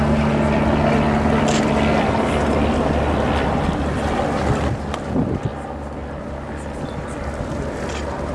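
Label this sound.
boat engine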